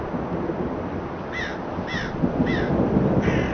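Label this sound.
bird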